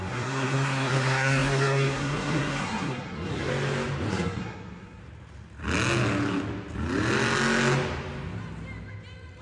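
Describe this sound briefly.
Monster truck's supercharged V8 engine revving hard again and again, its pitch climbing and falling with each burst of throttle.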